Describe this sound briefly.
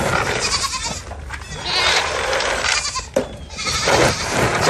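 Several goats bleating over one another in repeated wavering calls, hungry and calling for feed.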